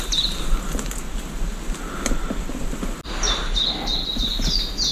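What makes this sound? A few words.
bird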